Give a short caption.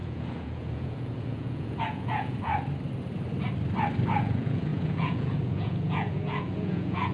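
A dog barking in quick runs of two to four short, sharp barks, over a steady low hum.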